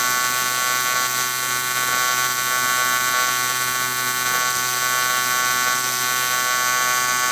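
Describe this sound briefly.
Aluminum being TIG welded: the AC arc buzzes steadily as the molten pool is built up and filler rod is tapped in.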